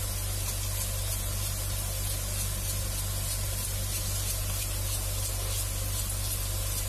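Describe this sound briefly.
Onion, garlic and carrot frying gently in olive oil: a steady faint sizzle with scattered light crackles over a low hum, with a couple of soft knife clicks from courgette being cut.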